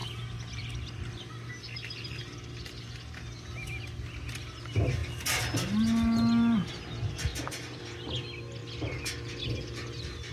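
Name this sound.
cow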